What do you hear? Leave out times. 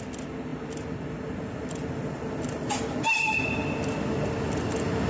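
Locomotive-hauled passenger train with an electric locomotive.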